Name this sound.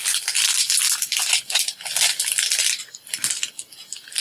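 plastic bag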